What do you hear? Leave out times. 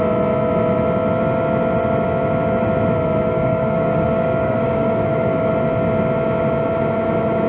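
A 7-inch FPV quadcopter's motors and propellers whining steadily in flight, a layered buzzing drone whose pitch shifts only slightly, over a rushing noise.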